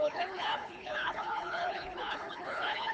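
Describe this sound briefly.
Several people talking at once: the overlapping chatter of a group of reporters at a press interview.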